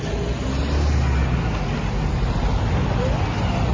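Motor vehicle engine running with road traffic noise, a steady low rumble that grows louder about a second in.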